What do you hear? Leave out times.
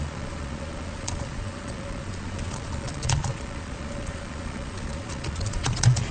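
A handful of separate key clicks on a laptop keyboard, with long pauses between them, over a faint steady hum.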